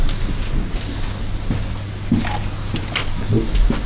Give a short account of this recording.
inside a store for professional art material - walk thru the shelves, soundmap nrw - social ambiences and topographic field recordings